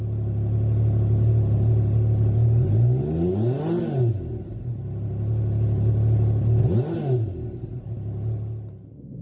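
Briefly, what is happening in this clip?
Yamaha MT-09 Tracer's 847 cc inline-three engine idling and being revved in short throttle blips, each one rising and falling. It runs first through the stock exhaust, with three revs.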